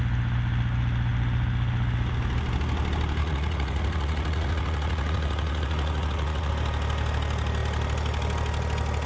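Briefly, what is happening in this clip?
Tractor diesel engines running steadily under load while pulling sugar beet harvesters through the field.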